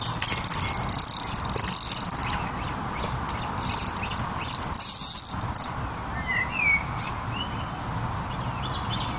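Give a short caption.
Fishing reel clicking and whirring in rapid runs while a hooked carp is played on the rod. There are three spells.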